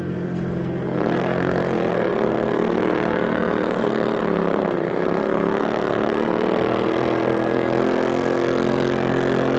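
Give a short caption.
Loud garden-tractor pulling engine running hard.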